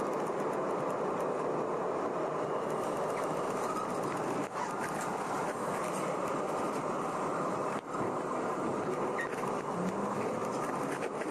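R32 subway car making a steady loud noise while stopped, then, about nine and a half seconds in, its traction motors begin a whine that rises steadily in pitch as the train accelerates away from the station. There are a couple of sharp clicks partway through.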